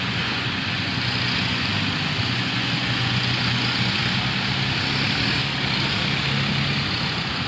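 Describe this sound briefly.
Diesel tractor engines running under load as tractors pull heavily loaded trolleys of wood past: a steady low engine drone.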